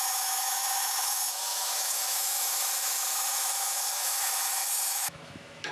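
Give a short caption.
Power tools working carbon steel.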